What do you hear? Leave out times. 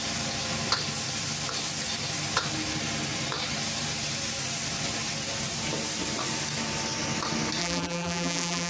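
Vegetables and meat sizzling in a hot wok as they are stir-fried with a metal ladle.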